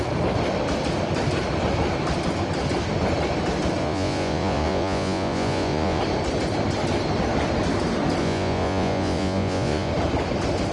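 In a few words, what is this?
passenger train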